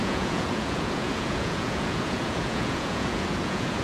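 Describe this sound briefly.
Fast mountain creek swollen with snowmelt, rushing and splashing over rocks in a steady roar of white water.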